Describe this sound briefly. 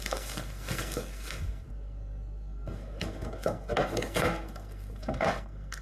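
Bubble wrap and plastic packaging crinkling as a doll is unwrapped and pulled from its box.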